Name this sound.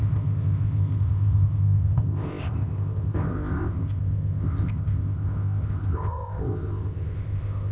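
race car engine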